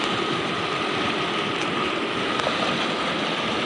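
Steady rushing of fast-flowing, swollen muddy water close by.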